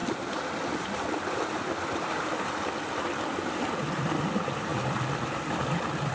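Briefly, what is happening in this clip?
Stream water rushing and splashing over rocks and small cascades, a steady rush.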